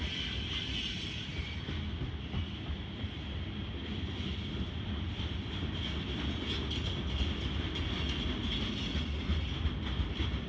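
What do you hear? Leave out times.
Freight train of tank cars, covered flatcars and autorack cars rolling past at close range: a steady rumble and rattle of the cars.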